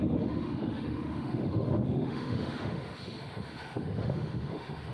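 Diesel engine of a Plasser & Theurer track-maintenance machine running steadily as it moves slowly along the track during shunting, a little louder in the first half.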